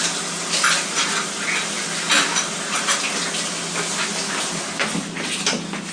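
Paintbrush clicking, tapping and scraping in the pans of a plastic watercolour paint tray, a series of light irregular knocks with one louder clack about two and a half seconds in, over a faint steady hum.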